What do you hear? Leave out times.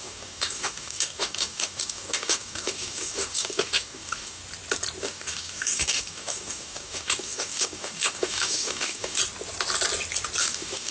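Close-up eating sounds of someone biting and chewing braised beef on the bone: a steady run of wet mouth clicks, smacks and bites.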